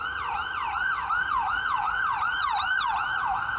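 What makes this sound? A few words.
siren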